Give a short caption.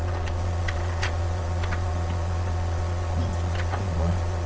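Computer keyboard keys clicking one at a time, a few scattered keystrokes, over a steady low electrical hum.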